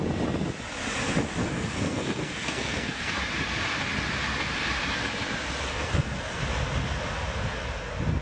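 PKP Intercity Pendolino (ED250) electric train passing at speed over a steel truss bridge: a loud, steady rush of air and wheel noise that builds about a second in and eases near the end. Wind buffets the microphone throughout.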